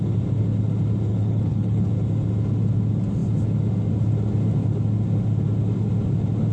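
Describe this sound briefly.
Cabin noise of a Boeing 777-300ER heard from a seat by the wing: its GE90-115B turbofan engines and the airflow make a loud, steady rumble with a hiss above it.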